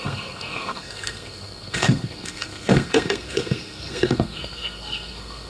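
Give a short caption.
Steady high insect chirring.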